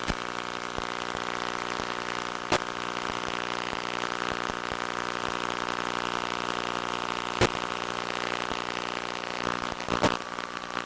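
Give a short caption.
A steady buzz that does not change in pitch.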